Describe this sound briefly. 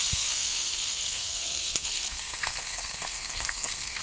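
Turmeric-rubbed snakehead fish frying in hot oil in an iron wok.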